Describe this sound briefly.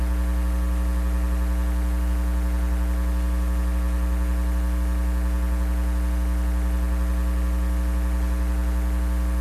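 Steady electrical mains hum: a low, unchanging buzz with no other sound over it.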